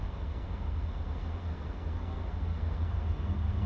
Rijeka, Croatia, Railway Station - Maneuver Locomotive
23 July 2008